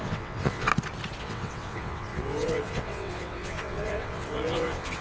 Field hockey training (parents team) for fun in the evening
Zoom F4 recorder, Zoom XYH-6 X/Y capsule, windscreen